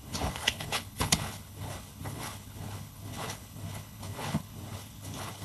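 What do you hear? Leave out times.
Kitchen knife chopping tomatoes on a plastic cutting board.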